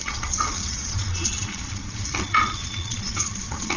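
Cashews and raisins sizzling in a little hot ghee in a kadai, stirred with a wooden spatula that scrapes and taps against the pan. One sharper knock comes a little past halfway.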